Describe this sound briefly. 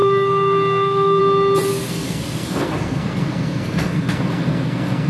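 Buenos Aires Subte Line E train with a steady low hum, pulling in and standing at a platform.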